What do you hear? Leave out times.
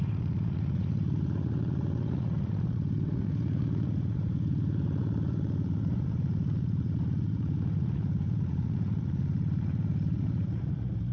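Harley-Davidson V-twin engine with Vance & Hines short pipes running under way.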